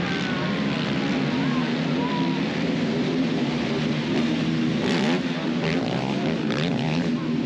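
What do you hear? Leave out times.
Several racing ATV (quad) engines revving and shifting as the quads run the motocross track.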